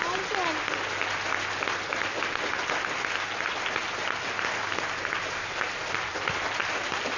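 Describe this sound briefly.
Studio audience applauding steadily through the whole stretch.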